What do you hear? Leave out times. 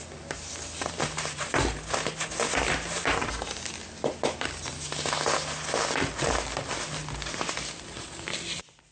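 A moulded block of dyed baking soda crushed and crumbled between the fingers.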